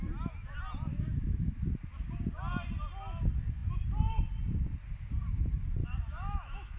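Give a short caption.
Footballers' shouts and calls carrying across an open pitch, short and scattered, over a steady rumble of wind on the microphone.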